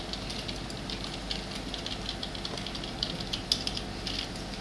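Steady low hum and hiss of the recording's background noise, with a few faint, scattered clicks.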